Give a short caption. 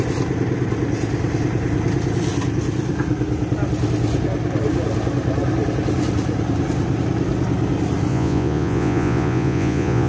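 An engine running steadily at constant speed with an even, fast pulse, and a few faint knocks over it.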